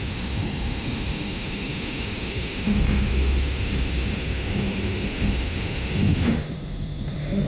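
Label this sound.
welding torch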